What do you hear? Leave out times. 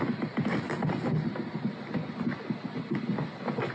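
A cat rummaging head-first inside a handbag: irregular rustling, scratching and small knocks.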